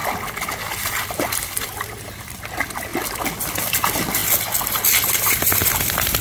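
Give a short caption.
Dogs wading and splashing in a shallow creek.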